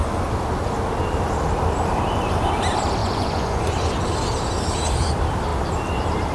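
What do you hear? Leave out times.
Outdoor ambience: a steady distant hum with many short, high bird chirps scattered throughout, and a couple of brief low bumps.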